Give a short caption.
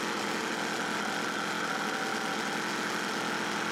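Homemade V-4 model engine running.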